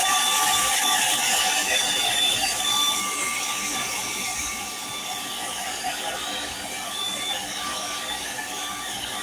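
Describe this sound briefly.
Handheld hair dryer blowing steadily, a rushing hiss with a steady motor whine, aimed at a freshly painted lure to dry the paint.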